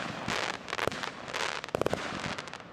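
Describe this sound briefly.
Fireworks display.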